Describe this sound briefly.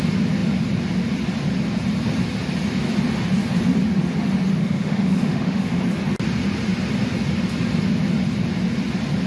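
Steady low rumble of a moving passenger train, heard from inside the carriage.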